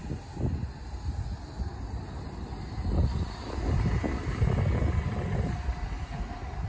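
A bus driving by, its engine rumble growing louder toward the middle and easing off, with wind noise on the microphone.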